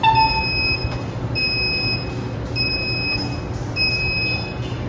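Matrix upright exercise bike console beeping: a short lower beep as a button is pressed, then four higher beeps at an even pace, each about half a second long.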